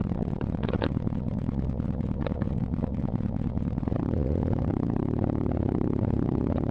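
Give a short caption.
BMW R1200GS boxer-twin engine running as the motorcycle is ridden off-road, its pitch shifting a few times with the throttle.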